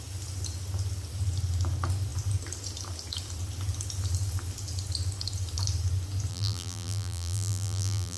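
Breaded chicken cutlets frying in hot oil: faint, scattered crackling and popping over a steady low hum.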